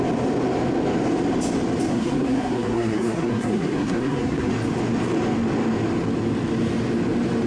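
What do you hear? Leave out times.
Sendai Subway Tozai Line 2000 series linear-motor metro train running at speed through a tunnel between stations: a steady rumble of wheels on rail with a low hum.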